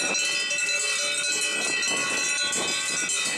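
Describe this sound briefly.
Many cowbells on a trotting herd of cows clanging all together, a dense, continuous jangle of overlapping ringing tones.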